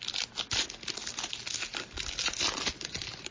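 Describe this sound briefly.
Foil wrapper of an NBA Hoops Premium Stock trading-card pack being torn open and crinkled by hand.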